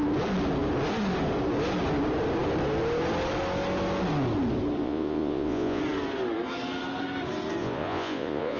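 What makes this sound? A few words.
race car engine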